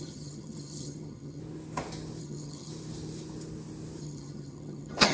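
A low steady hum in the kitchen, a light click about one and a half seconds in, then a sharp metallic clatter near the end as a gas stove's burner grate is lifted.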